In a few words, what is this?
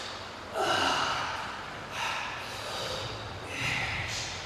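breathing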